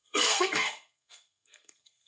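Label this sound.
cough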